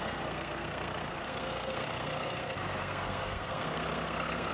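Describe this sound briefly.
John Deere utility tractor's diesel engine running steadily while its front loader with pallet forks moves a pallet of feed bags.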